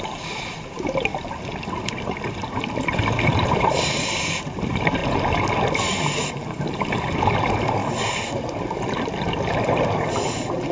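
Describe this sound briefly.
A scuba diver breathing through a regulator underwater, heard through a GoPro's waterproof housing.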